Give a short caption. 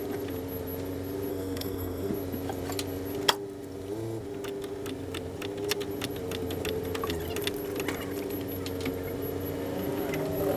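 Metal hand tools clicking and clinking against fuel hose clamps and fittings under a car while the fuel hoses are undone, in many scattered sharp clicks. A steady hum runs underneath.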